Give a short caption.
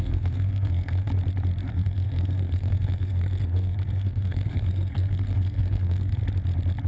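Steady, loud low rumble of wind and ride vibration picked up through the waterproof housing of a seat-post-mounted GoPro Hero 2 as the bicycle rolls along.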